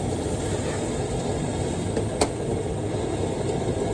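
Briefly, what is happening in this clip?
Breaded fish fillets sizzling in oil in a frying pan, a steady hiss.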